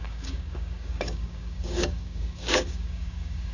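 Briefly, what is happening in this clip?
Pencil scratching marking lines onto a rough-sawn pine/spruce timber beam, a series of short strokes, some in quick pairs, over a steady low rumble.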